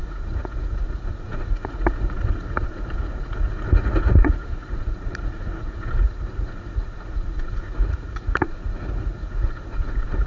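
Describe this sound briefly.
Mountain bike rolling over a dirt trail: a steady low rumble of tyres and wind on the microphone, with a faint steady hum above it. Scattered knocks and rattles from the bike going over bumps.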